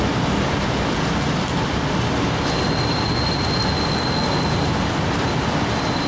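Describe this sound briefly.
Steady rain falling, a constant even patter of drops.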